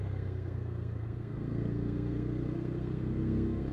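Motorcycle engine running steadily while riding. Its note shifts about one and a half seconds in.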